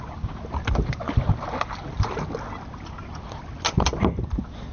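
Choppy water slapping and lapping against a bass boat's hull, with scattered small clicks and knocks, and a cluster of sharp, loud knocks about three and a half seconds in.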